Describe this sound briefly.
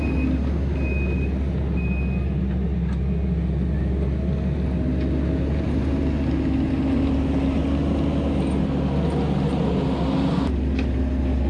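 Kubota SVL 90-2 compact track loader's diesel engine running steadily under load while the machine works dirt, with its backup alarm sounding in two runs of about five beeps each as it reverses.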